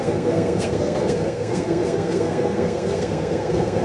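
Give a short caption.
Metal lathe running steadily.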